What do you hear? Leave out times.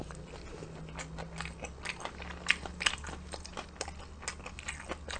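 Close-up chewing of crispy karaage (Japanese fried chicken): crunching bites and repeated chewing with irregular crackles, over a low steady hum.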